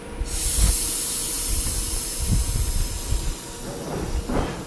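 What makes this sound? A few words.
train air brake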